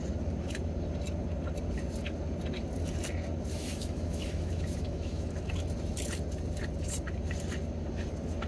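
Two people biting into and chewing flaky bakery pastries, with small crackles and mouth sounds scattered throughout, over a steady low hum in a car cabin.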